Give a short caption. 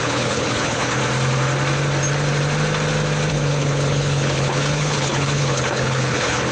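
Old truck's engine heard from inside the cab, running steadily under load while driving over rough muddy ground.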